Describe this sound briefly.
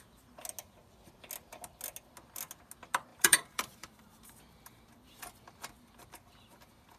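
Irregular clicks, taps and knocks of hands handling the plastic air box, intake hose and wiring connectors in a Mazda Miata's engine bay.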